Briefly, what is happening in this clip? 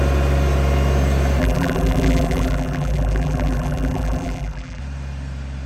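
Kubota compact tractor's diesel engine coming up to speed and running steadily under load as it pulls a single-bottom moldboard plow through hard, long-unplowed sod.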